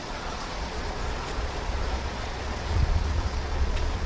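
Steady heavy monsoon rain falling, heard from under a shed, with a low rumble underneath that swells about three seconds in.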